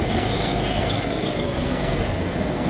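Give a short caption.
Go-kart engine heard from the onboard camera, its revs rising and falling through the corners, with brief high tyre squeals now and then.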